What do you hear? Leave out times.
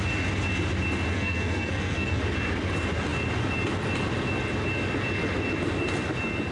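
Bilevel passenger cars rolling past close by, with wheel and rail noise and a steady high ringing tone.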